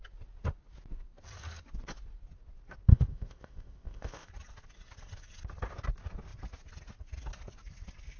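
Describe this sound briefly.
Hand tools knocking, clicking and prying against a pit bike engine's crankcase half.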